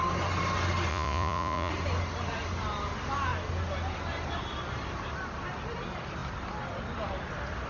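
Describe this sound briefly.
Orion VII Next Gen city bus at the stop. A sharp air hiss comes from its brakes or doors.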